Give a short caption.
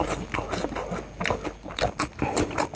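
Close-up eating sounds: wet chewing, smacking and crunching of rice and chicken curry eaten by hand, with many sharp mouth clicks.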